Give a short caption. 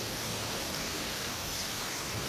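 Steady, even hiss.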